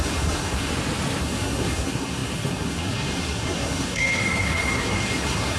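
Steady rushing noise of ocean surf and wind. About four seconds in, a single high chime-like tone strikes and rings steadily for about two seconds.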